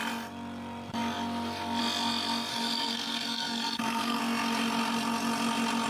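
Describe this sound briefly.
Electric scroll saw running, its reciprocating blade cutting through a strip of dark hardwood: a steady motor hum with the rasp of the cut rising and falling as the wood is fed, dipping briefly a few times.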